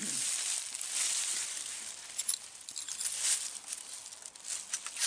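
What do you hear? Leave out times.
Dry fallen leaves crunching and rustling close to the microphone as hands sift through a leaf-covered pile of broken bottle glass and debris.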